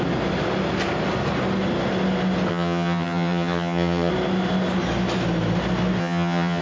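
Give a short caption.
Bobcat S250 skid-steer loader's diesel engine running steadily under load as it pushes litter.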